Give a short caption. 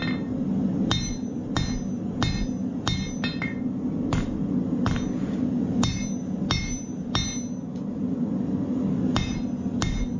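Hand hammer drawing out a glowing steel knife blade on an anvil.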